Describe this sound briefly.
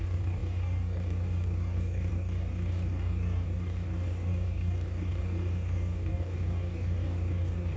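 Diesel engines of a JCB 3DX backhoe loader and a Sonalika DI 734 tractor running at a steady low hum while the tractor and trolley pull up to the backhoe.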